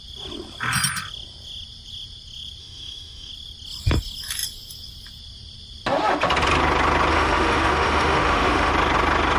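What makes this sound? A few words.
rooster, tractor engine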